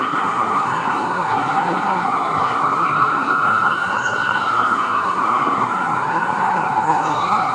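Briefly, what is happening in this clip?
Many short, quick bird chirps over a steady city background noise.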